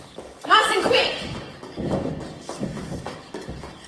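Quick, irregular footfalls of someone sprinting in place with high knees on a foam exercise mat. A brief voiced call comes about a second in.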